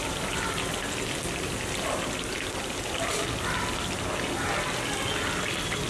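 Coated chicken pieces with green herbs deep-frying in hot oil: a steady sizzle full of fine crackles and pops, which stops abruptly just before the end.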